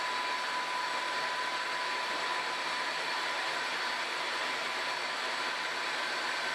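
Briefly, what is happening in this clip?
A few quick rubbing strokes of hand sanding along a wooden slat.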